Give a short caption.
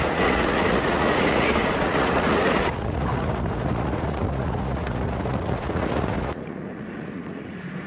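Strong storm wind rushing over the microphone.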